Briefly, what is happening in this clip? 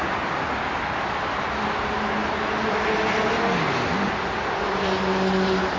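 SNCF TER 2N NG double-deck electric multiple unit rolling away down the line, a steady rushing rail noise.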